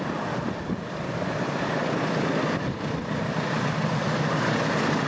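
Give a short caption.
A pair of English Electric Class 20 diesel locomotives working hard under full power: the thrash of their eight-cylinder engines is a steady drone that grows louder as they approach.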